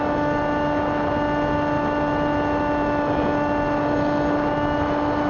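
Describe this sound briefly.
Electric motor and 8x6 propeller of a TekSumo FPV aircraft heard from its onboard camera: a steady buzzing drone whose pitch steps down and back up several times as the throttle is changed, over a hiss of rushing air.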